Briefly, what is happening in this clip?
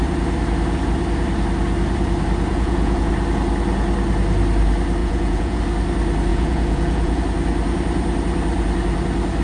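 Hotpoint NSWR843C 8 kg front-loading washing machine on its spin, the drum turning at speed with the laundry pinned to its wall: a steady motor hum over a low drum rumble.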